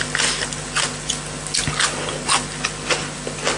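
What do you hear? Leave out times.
A person biting and chewing crisp blanched cuttlefish.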